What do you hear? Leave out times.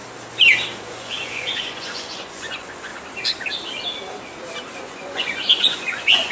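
Caged red-whiskered bulbuls singing.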